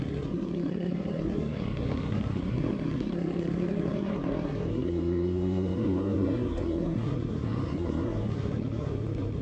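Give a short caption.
Enduro dirt bike engine running under load on a rough forest track, its pitch rising and falling with the throttle.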